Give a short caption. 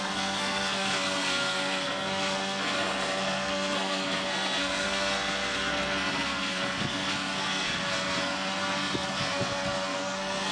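Tractor engine under load driving a tractor-drawn single-row forage harvester as it chops standing maize for silage: a loud, steady drone at even pitch with a noisy rush on top.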